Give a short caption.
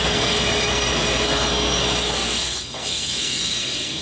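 Computerized panel beam saw cutting melamine-faced particleboard.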